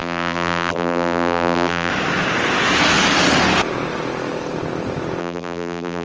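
Road traffic noise. A vehicle goes by loudly and the sound cuts off abruptly about three and a half seconds in, followed by steadier, quieter traffic noise.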